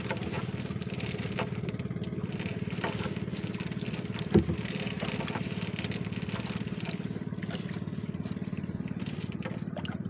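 A small boat engine running steadily with a fast, even pulse, under light clicks and rustles of a fishing net being hauled and cleared by hand. One sharp knock stands out a little before halfway.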